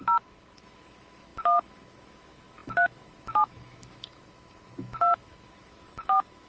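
Touch-tone telephone keypad dialing: six short two-tone beeps at uneven intervals, each with a faint button click, as a phone number is entered at a calling-card prompt.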